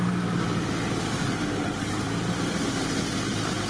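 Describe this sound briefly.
Off-road 4x4's engine running steadily as it drives along a wet, muddy dirt track, with the engine's low, even hum under a wash of tyre and road noise.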